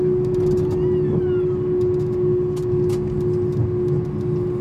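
Airbus A320 cabin noise while taxiing: the jet engines' steady hum at low power over the rumble of the aircraft rolling. A brief falling whine comes about a second in, with a few faint rattling clicks.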